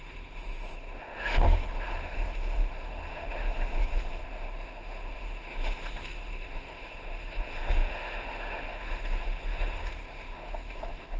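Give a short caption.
Downhill mountain bike ridden fast over a rocky dirt trail: a steady rumble of tyres on dirt and stones, with rattling and wind buffeting the helmet camera's microphone.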